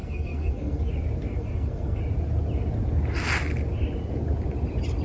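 Rural outdoor ambience: a steady low rumble, a few faint bird chirps, and a brief rustle about three seconds in.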